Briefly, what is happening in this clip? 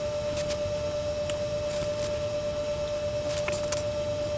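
A steady pure tone, unchanging throughout, over faint scattered ticks of an X-Acto knife cutting glossy sticker paper on a cutting mat.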